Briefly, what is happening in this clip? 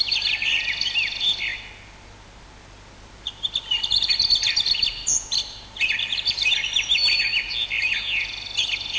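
A bird singing.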